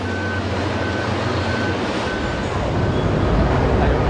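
Fire engine's reversing alarm beeping steadily, a little under twice a second, over its idling diesel engine; the beeps stop shortly before the end.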